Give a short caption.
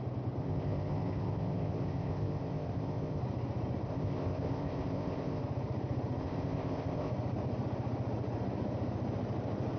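Sport motorcycle engine running at a steady low pitch while riding slowly.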